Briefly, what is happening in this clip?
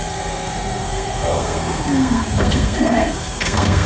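Super Kia Turn SKT-21V CNC lathe running a cycle: under a steady machine hum and hiss, the axis drives whine as the turret moves at rapid traverse.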